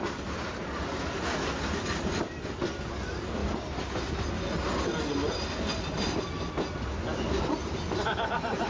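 Passenger train carriages running on the rails, heard from aboard the moving train: a steady rumble with wheels clattering and knocking irregularly over the track.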